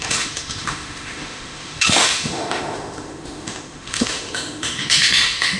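Irregular crunching and clicking, like something brittle breaking or shifting underfoot, with the loudest crunch about two seconds in and another cluster near five seconds, in a small room.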